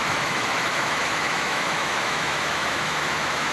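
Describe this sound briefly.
Heavy monsoon downpour: dense, steady rain pouring onto trees, grass and a paved road.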